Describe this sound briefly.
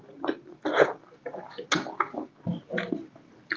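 Mouth sounds of eating rice and besan-fried vegetables by hand: wet chewing and lip-smacking in uneven bursts, with many short sharp clicks between them.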